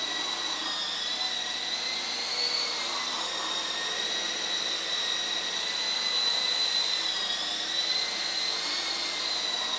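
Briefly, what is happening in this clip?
Small coaxial RC helicopter's electric motors and rotors whining steadily in flight, the pitch wavering up and down as the throttle and sticks are worked.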